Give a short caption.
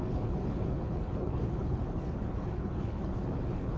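Steady low road rumble inside a car's cabin while driving: tyre and engine noise at an even level.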